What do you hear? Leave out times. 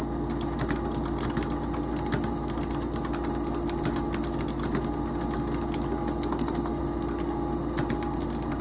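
Fast, irregular typing on a Royal Kludge RK71 mechanical keyboard with red linear switches: a dense run of key clacks over a steady background hum.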